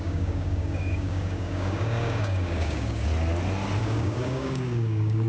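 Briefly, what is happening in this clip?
Toyota GR Yaris rally car's turbocharged three-cylinder engine pulling hard along the stage, its note climbing and dropping several times as it shifts up through the gears.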